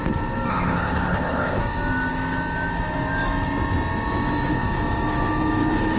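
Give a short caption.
Traction motors of an Alstom Coradia Nordic (X61) electric commuter train, heard on board as it accelerates. Several whining tones climb steadily in pitch over a constant electrical hum and the rumble of the wheels on the rails.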